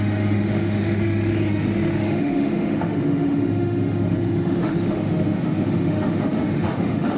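Excavator's diesel engine running steadily, with the toothed steel bucket scraping and knocking into stony soil over the last second or so.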